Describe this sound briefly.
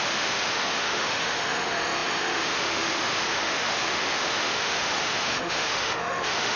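Model airplane's motor and propeller heard from the onboard camera, a steady whine mixed with wind rush.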